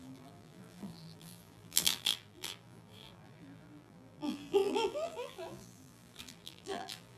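Sharp taps and clicks of a wand toy and a kitten's paws on a stainless steel table, several times. A person laughs briefly about five seconds in.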